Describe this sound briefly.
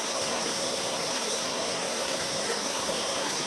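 Floodwater rushing in a steady, even wash of noise.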